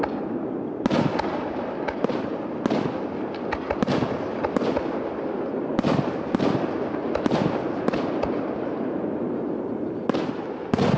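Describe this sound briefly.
Aerial firework shells launching and bursting in a display.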